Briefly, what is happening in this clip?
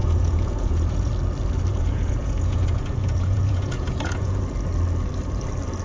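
A steady low mechanical hum with an even background hiss.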